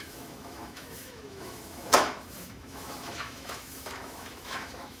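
One sharp knock about two seconds in, then a few faint taps and rustles.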